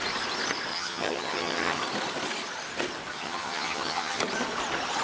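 Radio-controlled 2WD short course trucks racing, their motors whining in pitches that rise and fall as they accelerate and brake, with a sharp knock about three seconds in.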